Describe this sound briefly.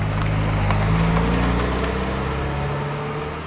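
A car engine running as the car drives, with road noise.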